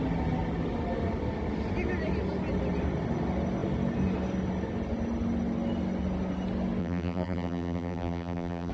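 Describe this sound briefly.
SMRT MRT train pulling out of the platform and accelerating away.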